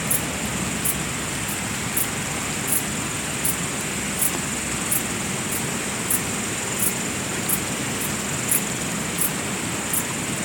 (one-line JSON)
{"title": "bush crickets at the seashore, Estonia", "date": "2010-07-22 22:36:00", "description": "bush crickets by the sea shore (for Veljo)", "latitude": "57.95", "longitude": "24.39", "altitude": "1", "timezone": "Europe/Tallinn"}